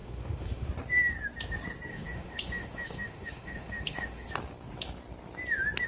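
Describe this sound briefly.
A bird calling.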